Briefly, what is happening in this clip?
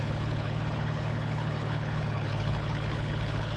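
Allis-Chalmers D17 tractor engine running loud under load.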